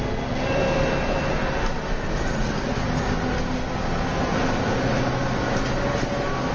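Scania K230UB city bus's five-cylinder diesel engine and drivetrain running under way, heard inside the passenger cabin: a steady low drone with road noise.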